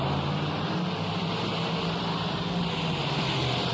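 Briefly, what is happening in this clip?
Engine of a red open-top car running loudly, its note rising and falling as it drives.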